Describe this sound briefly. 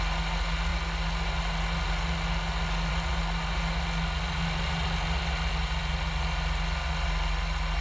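Motorcycle engine running steadily at cruising speed, its hum holding an even pitch, under a steady rushing noise of road and wind.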